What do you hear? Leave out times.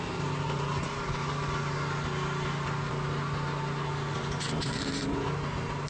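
A steady engine-like hum runs throughout.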